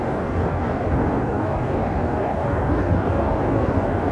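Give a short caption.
Passing train: a steady rumble of rail cars rolling by, without the horn.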